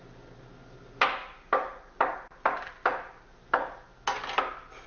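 About eight sharp knocks on a wooden baking counter, irregularly spaced over three and a half seconds, each ringing briefly.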